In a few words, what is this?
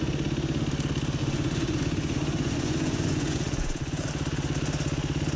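motorcycle engine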